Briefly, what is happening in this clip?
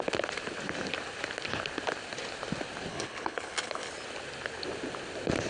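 Rain falling.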